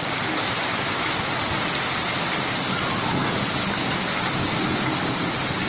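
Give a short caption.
Heavy rain and hail of a violent hailstorm pouring down, a dense steady hiss of falling ice and water on the ground. Three recordings follow one another.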